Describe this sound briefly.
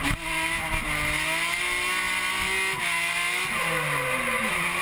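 BMW S54 3.2-litre straight-six in an E36 drift car, heard from inside the cabin, revving hard and dropping back again and again through the run, with steady tyre squeal underneath.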